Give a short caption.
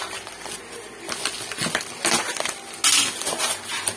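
Corrugated cardboard box being opened by hand, its flaps scraping and rubbing, with plastic bubble wrap crinkling inside. Irregular sharp rustles.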